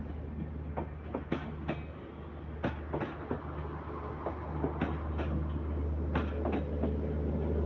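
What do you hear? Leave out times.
Silk City Express passenger coaches rolling past on the rails.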